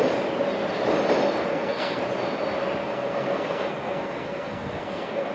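London Underground battery-electric locomotives and their engineering train rumbling away along the track, with one steady tone held through the noise. It slowly fades as the train recedes.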